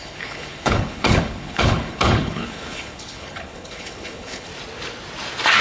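A 24 mm ring spanner on the front differential's fill plug knocked four times in quick succession, about half a second apart, to break the tight plug loose, then one sharper metallic knock near the end.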